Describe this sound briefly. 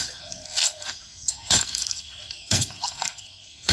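A large curved blade hacking the green husk off a coconut.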